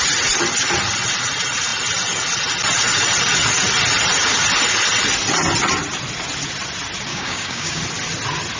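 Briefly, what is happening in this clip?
Double-station extrusion blow molding machine running: a steady hissing noise, broken by several sharp knocks at irregular times.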